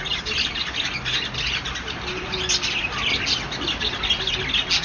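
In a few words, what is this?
bird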